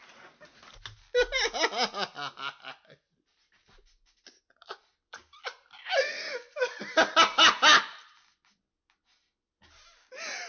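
A man laughing in several bursts, loudest and longest from about five and a half to eight seconds in.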